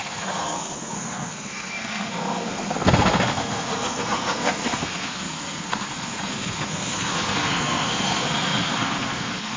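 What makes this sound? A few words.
helicopter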